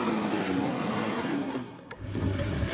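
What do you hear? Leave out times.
Dirt super late model race car engines running on the track.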